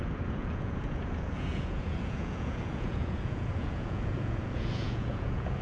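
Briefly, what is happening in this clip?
City traffic heard from a bicycle riding downtown: a steady rushing noise with the low rumble of passing buses and cars.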